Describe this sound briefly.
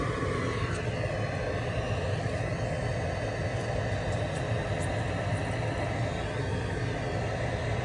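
Steady low rumble and hum of background machinery with a faint hiss above it, unchanging throughout, with a few faint ticks.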